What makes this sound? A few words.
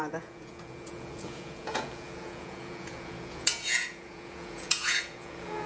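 kitchen utensil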